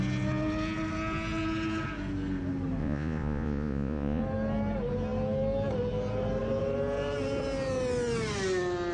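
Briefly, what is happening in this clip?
Several car engines running at speed, their notes rising and falling with throttle and gear changes.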